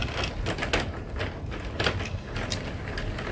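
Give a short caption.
HO scale model train with paper car bodies moving on the track.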